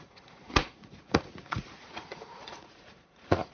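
Hard plastic pieces of a Hasbro Tantive IV Corridor playset clicking and knocking together as a door element's pegs are pressed into the corridor wall: several sharp clicks, the loudest about half a second in and again late.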